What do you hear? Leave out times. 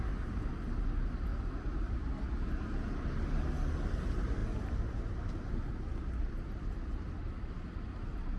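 Road traffic on a multi-lane city street: cars driving past one after another over a steady low rumble.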